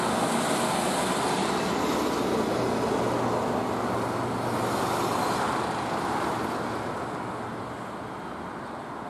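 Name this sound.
traffic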